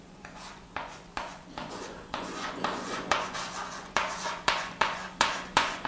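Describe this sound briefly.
Chalk writing on a chalkboard: a run of short scratches and taps as letters are written.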